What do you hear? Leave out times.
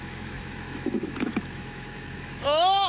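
A vehicle engine running steadily at a low pitch.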